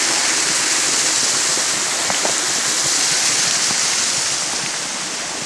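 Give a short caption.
Small mountain stream splashing down a mossy stone cascade.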